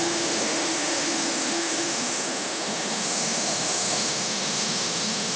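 High-pressure washer gun firing a jet of water from a 220-bar, three-piston plunger-pump machine: a loud, steady spraying hiss.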